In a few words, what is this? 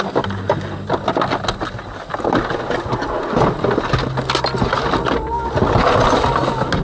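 car crash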